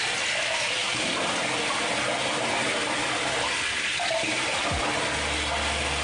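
Cold water running from a bathroom tap into the sink, splashed onto the face to rinse off shaving lather.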